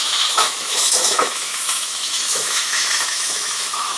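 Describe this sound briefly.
Bacon and pancakes frying in a pan, a steady sizzle broken by sharp clicks and knocks now and then.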